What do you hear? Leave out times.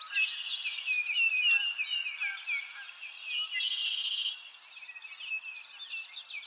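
Dense chorus of many small songbirds chirping and trilling over one another, high-pitched.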